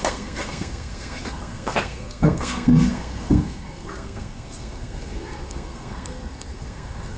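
A few light knocks and thumps in a small room, the loudest about three seconds in, then low steady room noise.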